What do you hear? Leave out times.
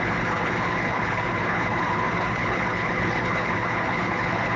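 Truck's diesel engine running steadily, powering the Fassi crane's hydraulics as the telescopic boom extends.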